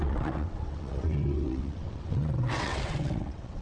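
Giant movie-monster ape growling in a deep, continuous rumble, breaking into a harsher, louder snarl about three seconds in.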